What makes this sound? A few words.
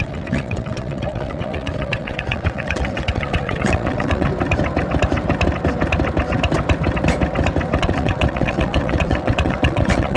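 stationary engine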